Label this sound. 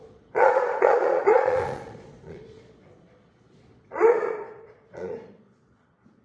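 dog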